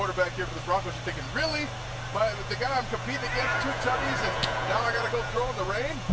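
Men's voices talking continuously at a moderate level, over a steady low hum: commentary from a televised football game.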